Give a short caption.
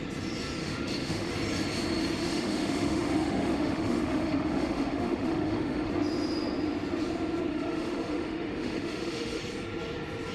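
Busan Metro 2000-series electric train's IGBT VVVF inverter and traction motors whining as the train pulls out of the station.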